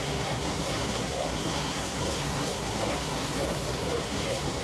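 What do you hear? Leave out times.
Horizontal directional drilling rig running as the reamer breaks out of the bore, a steady low machine drone.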